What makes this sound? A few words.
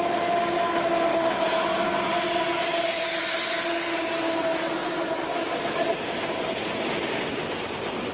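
train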